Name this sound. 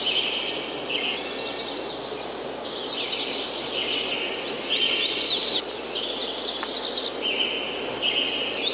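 flowing water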